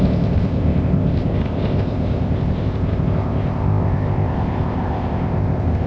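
Boeing 737-200's Pratt & Whitney JT8D turbofans at takeoff thrust as the jet climbs away, a loud, deep, crackling rumble. The higher hiss thins out about halfway through and the sound eases slightly.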